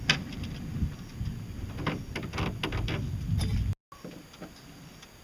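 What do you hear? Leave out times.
Metal clicks and knocks of a hand-built pedal crank assembly being turned and wiggled by hand in its bearing blocks, over a low rumble.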